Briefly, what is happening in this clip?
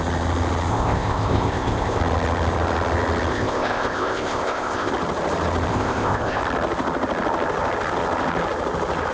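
Bell 206L LongRanger helicopter approaching, its rotor and turbine growing steadily louder as it comes in.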